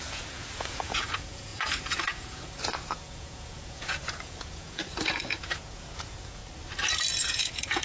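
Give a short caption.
Wooden and metal cooking utensils being lifted out of a cast-iron grill pan and set down.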